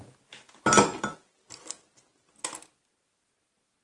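Wooden popsicle-stick box being handled, knocking and clattering against a wooden desk: a few short clatters, the loudest about a second in.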